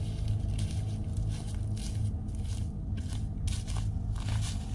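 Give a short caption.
Footsteps crunching through dry fallen leaves, an irregular crackling that grows louder as the walker comes closer.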